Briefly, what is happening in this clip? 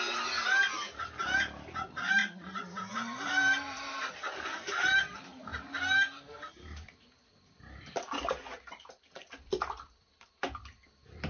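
Chickens clucking.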